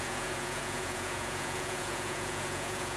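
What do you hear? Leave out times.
Pierce fire engine's diesel engine idling with a steady hum.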